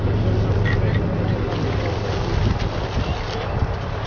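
Portable fire pump's engine running hard as a steady low hum, with water rushing through the hoses into the tank; the hum grows less even in the second half.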